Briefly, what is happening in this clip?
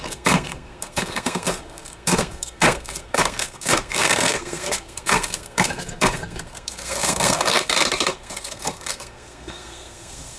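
A metal spatula scraping built-up frost off the inside of a freezer.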